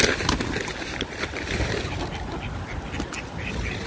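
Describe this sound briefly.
Mallard ducks quacking a few times, with pigeons' wings flapping now and then.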